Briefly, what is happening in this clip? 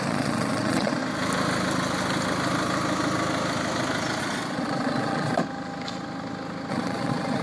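Land Rover Discovery Sport's engine running as it crawls down a steep muddy slope.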